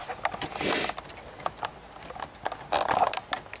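Light plastic clicks and rattles of LEGO pieces being handled as the model's crane is lowered, with a short rustle about a second in and a quick run of clicks near the end.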